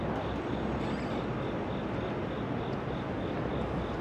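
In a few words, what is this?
station ambience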